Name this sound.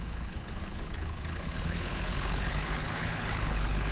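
car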